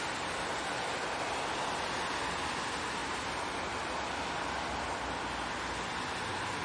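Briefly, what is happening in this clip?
Dense city street traffic.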